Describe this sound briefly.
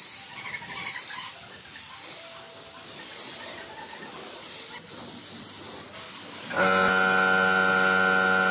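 Spray-finishing rig running: a steady machine hum with a high whine.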